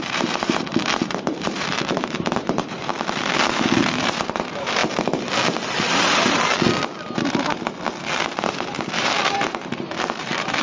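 Fireworks going off: many rapid crackles and bangs from bursting shells, with a stretch of steady hissing a little past halfway.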